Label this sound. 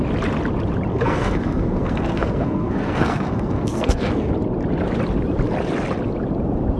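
wading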